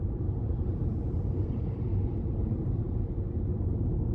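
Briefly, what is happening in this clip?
Steady low road rumble inside a moving car's cabin: tyre and engine noise while driving on a motorway.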